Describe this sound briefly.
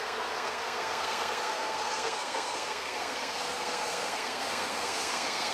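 Several hydraulic excavators digging mud: diesel engines running steadily under load with a steady whine over them.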